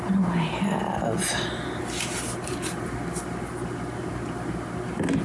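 Mostly quiet room: a faint murmured voice about half a second in, then a single short knock near the end.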